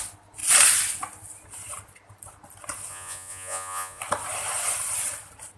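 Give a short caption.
Plastic bubble wrap and cardboard packaging crinkling and rustling in irregular bursts while a package is unwrapped.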